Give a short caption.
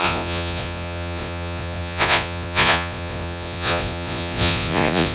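Irregular metallic clicks and clatters of a bolt and socket being handled and fitted through an aluminium extrusion cabinet frame.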